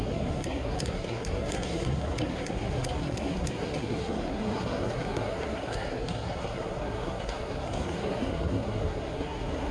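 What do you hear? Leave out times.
Fast, churning river water below a dam's open flood gates, mixed with wind buffeting the microphone.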